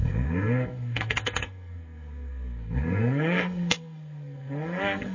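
Mercedes A45 AMG's 2.0-litre turbocharged four-cylinder with the AMG performance exhaust, warmed up and in Sport Plus, revved from idle in three quick blips. Each blip is followed by sharp pops and crackles from the exhaust as the revs drop, the loudest burst a rapid string of cracks about a second in.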